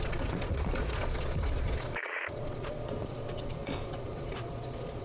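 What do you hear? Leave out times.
Breaded crappie fillets deep-frying in a skillet of hot oil: a dense bubbling sizzle and crackle. Metal tongs click against the pan now and then as the fillets are turned.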